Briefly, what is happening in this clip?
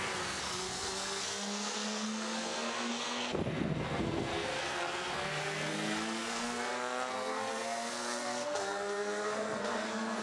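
Several track cars, among them BMWs, revving hard and changing up through the gears as they pass one after another, their engine notes overlapping and rising and falling.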